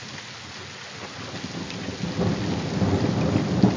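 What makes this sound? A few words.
thunder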